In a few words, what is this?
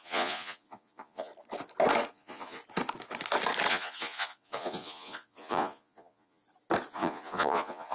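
plastic wrap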